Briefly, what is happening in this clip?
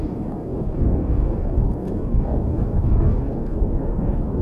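Gale-force wind buffeting a microphone muffled under a coat: a low, gusting rumble that swells and eases.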